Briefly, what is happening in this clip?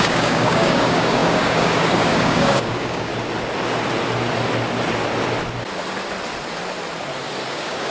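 Motorboat engines running over the rush of breaking waves and wind in rough inlet water, heard across several edited-together clips.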